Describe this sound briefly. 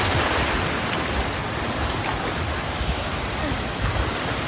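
Small waves breaking and washing in over shallow water, swelling and ebbing in slow surges, with wind buffeting the microphone.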